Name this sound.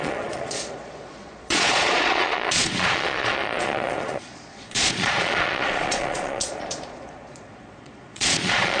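rifle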